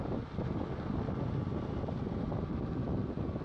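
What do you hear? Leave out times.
Kaabo Wolf Warrior X Pro electric scooter's motors whining as it pulls away.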